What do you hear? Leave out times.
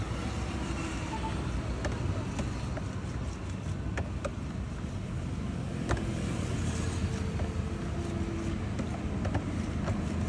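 Steady road traffic noise from a busy street, with occasional light clicks from a steel ladle stirring batter in a plastic tub.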